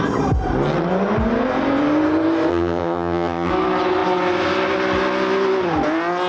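Drift car engine revving hard, dropping about half a second in and climbing back up, held high, then dipping briefly near the end, with tyres squealing as the car slides.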